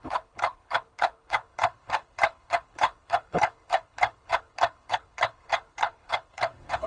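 Clock ticking steadily and evenly, about three sharp ticks a second, over a faint steady hum. The ticking stops about six seconds in.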